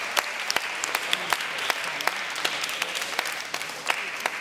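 A small group of people applauding by hand, with single claps standing out.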